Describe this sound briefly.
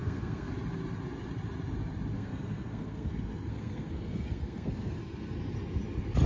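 Diesel engines of a dump truck and a crawler bulldozer running.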